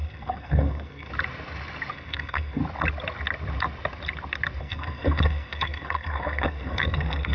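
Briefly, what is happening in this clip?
Double-bladed kayak paddle stroking through the water.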